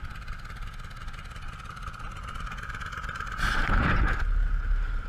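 Small engine of a two-wheel walk-behind tractor running steadily at idle. About three and a half seconds in there is a louder stretch of noise with a few knocks.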